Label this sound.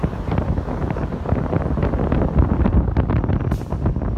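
street traffic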